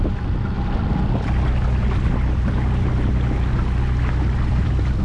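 Small Gheenoe LT10 skiff underway: a steady low motor hum under the rush of water along the hull, with wind on the microphone.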